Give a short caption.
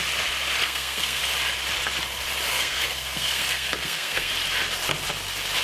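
Sliced mixed peppers and onion sizzling steadily as they fry in oil in a stainless steel saucepan.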